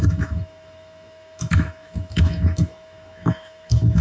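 Computer keyboard being typed on: short bursts of keystrokes with pauses between them.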